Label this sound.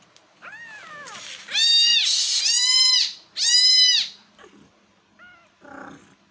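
kitten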